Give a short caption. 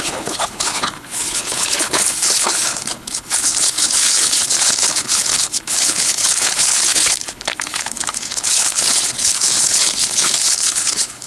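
Packaging crinkling and rustling as a small cardboard box is opened and the device inside is unwrapped from its thin protective sheet.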